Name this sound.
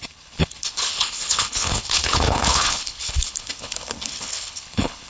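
page turning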